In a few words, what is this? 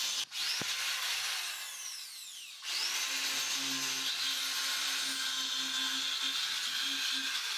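power drill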